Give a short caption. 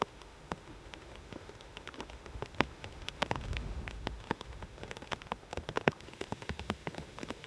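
Active lava flow crackling.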